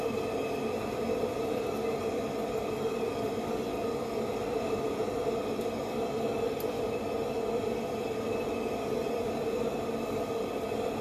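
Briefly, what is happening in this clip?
Commercial gas wok burner and extractor hood running with a loud, steady rush and hum.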